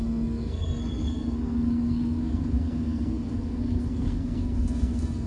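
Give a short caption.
STIB T4000 tram running, heard from inside the car.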